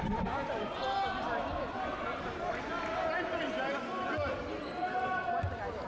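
A basketball bounced a few times on a hardwood court as a shooter goes through his free-throw routine, with faint indistinct voices in the arena.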